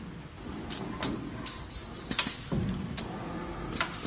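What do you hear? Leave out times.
CNC wire bending machine running: a string of irregular sharp mechanical clacks and knocks, about a dozen, over a low steady hum.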